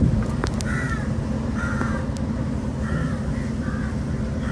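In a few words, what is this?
crow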